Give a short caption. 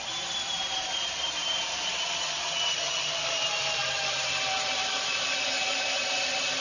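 Ridgid R82005 12V cordless drill-driver driving a 13 cm hex-head screw into wood without a pilot hole.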